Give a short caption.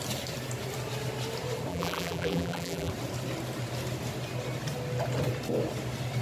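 Soft wet squishing of hands working shampoo lather into a wet Siberian husky's coat, with a few short rustling touches and a steady low hum underneath.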